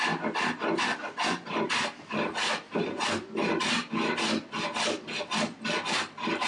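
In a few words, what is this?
hand plane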